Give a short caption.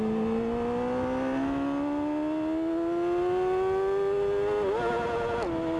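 1000cc-class superbike engine on a qualifying lap, heard from a camera mounted on the bike with wind rush.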